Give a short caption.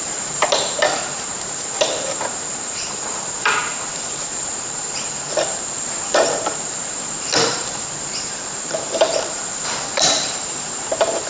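Steel pliers clicking and scraping against the split pin and cast-iron body of a Perkins engine oil pump while the relief valve's split pin is worked out: scattered sharp metal clicks and taps, a few of them louder. A steady faint high-pitched whine runs underneath.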